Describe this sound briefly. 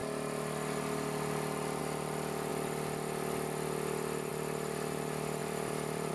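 Harbor Freight Central Pneumatic 2 HP 29-gallon oiled cast-iron air compressor (model 68127) running steadily, its electric motor driving the pump to fill the tank.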